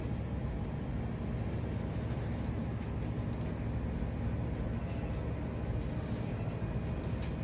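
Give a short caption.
Ship's engine running with a steady low drone, heard from inside the wheelhouse.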